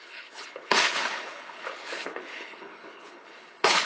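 Two aerial firework shells bursting, one about a second in and one near the end, each a sharp boom that trails off in an echo.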